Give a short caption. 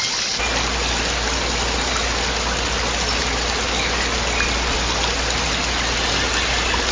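Steady outdoor background hiss with scattered faint, short high chirps.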